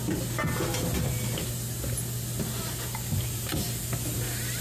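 A few light, separate knocks and taps as a knife and a raw chicken are handled on a wooden chopping board, the sharpest one about three-quarters of the way in, over a steady low hum.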